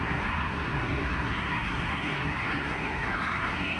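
Heavy road traffic: a loud, steady din of passing cars and trucks.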